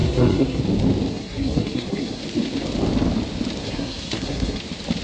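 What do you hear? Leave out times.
Steady rain falling, with thunder.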